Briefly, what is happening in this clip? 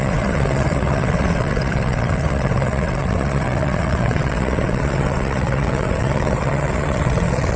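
Helicopter running steadily on the ground with its rotor turning.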